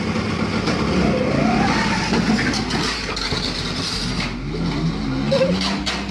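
Vespa-style scooter engine revving, with a run of sharp knocks and clatters in the last two seconds.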